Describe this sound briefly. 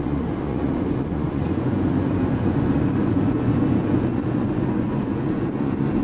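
Car driving at highway speed, heard from inside the cabin.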